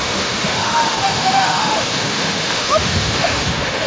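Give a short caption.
Waterfall pouring into a pool: a steady, loud rush of falling water.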